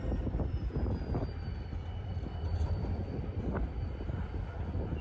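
Freight train of covered hopper cars rolling past: a steady low rumble with occasional sharp clacks of wheels over rail joints, and a faint thin high squeal that slides down in pitch.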